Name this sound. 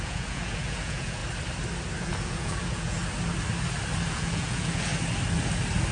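vehicle engine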